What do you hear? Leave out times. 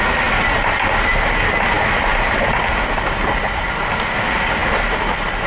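Vehicle driving over rough ground: a steady rumble with scattered rattles and knocks.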